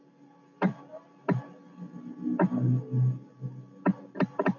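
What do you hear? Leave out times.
Computer keyboard keystrokes.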